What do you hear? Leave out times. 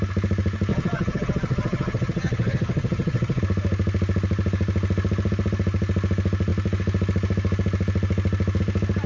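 Honda GL100 single-cylinder engine, built up to about 200 cc with a Suzuki Satria cylinder head, running on a stand through a slip-on muffler. It idles steadily.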